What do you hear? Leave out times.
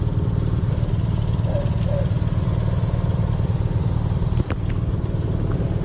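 Wind buffeting the microphone: a steady low rumble.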